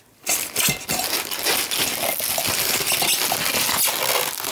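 Plastic wrapping crinkling and rustling in quick, irregular bursts as plastic-wrapped lamp parts are handled and pulled out of their packing, starting about half a second in.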